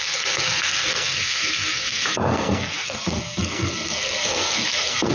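Diced raw chicken sizzling in hot oil and ginger-garlic paste in a wok, a steady hiss, with the spatula stirring and scraping the pan twice, about halfway through and near the end.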